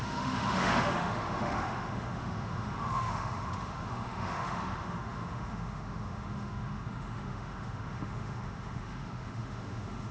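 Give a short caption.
Steady low rumble of a car driving, engine and tyre noise.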